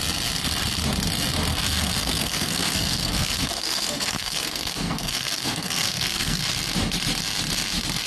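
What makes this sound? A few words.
welding arc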